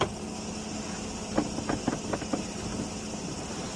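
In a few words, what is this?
air conditioner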